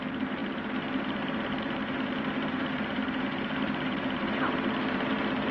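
A film projector running: a steady mechanical whirr with a fast, even flutter and a constant low hum.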